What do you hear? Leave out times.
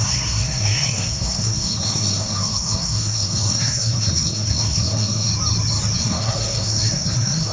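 Evening insect chorus of crickets chirping steadily in a dense, high-pitched pulsing trill, over a low steady hum.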